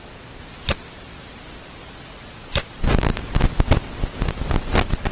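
Three single sharp clicks of a computer mouse, spaced about a second apart, then a quick, irregular run of clicks and ticks lasting about two and a half seconds.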